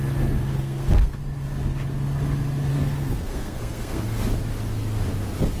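A 50 hp outboard motor running at speed, a steady drone that drops slightly in pitch about two and a half seconds in, over the rush of water and wind on the microphone. A loud thump comes about half a second in.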